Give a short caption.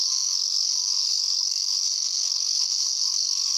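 Male Ezo cicada (Lyristes japonicus) singing: one continuous, steady, high-pitched buzzing drone that does not break.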